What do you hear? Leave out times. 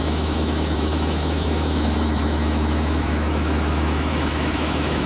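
Baker 3665D band sawmill running steadily, its diesel engine humming under the hiss of the band saw as it saws cedar into 6x6 beams.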